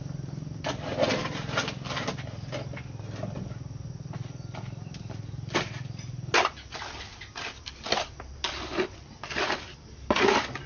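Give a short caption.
Hand-tool construction work.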